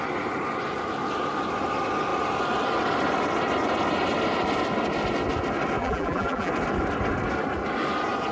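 Waste oil burner firing: a loud, steady roar of flame and forced air, with a steady whine running through it.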